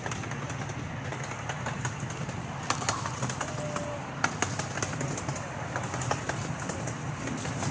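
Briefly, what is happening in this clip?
Small amusement-park train riding along its track.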